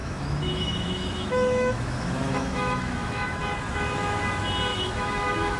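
City road traffic: a steady rush of passing vehicles with car horns honking several times and an engine note rising about half a second in.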